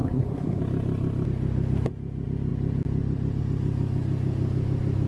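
Audi R8 V10 Plus's 5.2-litre V10 idling steadily, a low even engine hum. About two seconds in the brighter upper part of the sound drops away and a duller hum carries on.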